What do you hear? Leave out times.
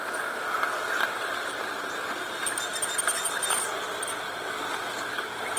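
LGB G-scale model streetcar running along garden-railway track: a steady whir of its small electric motor and gearing, with occasional sharp clicks.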